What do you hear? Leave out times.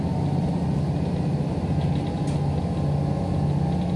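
Diesel railcar heard from inside the cabin while under way: a steady low engine drone with running noise.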